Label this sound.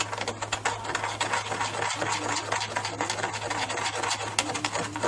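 furnace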